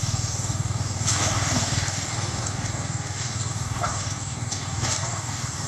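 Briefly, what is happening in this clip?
Water sloshing and splashing as a person wades through shallow muddy water and scoops with a woven bamboo fishing basket.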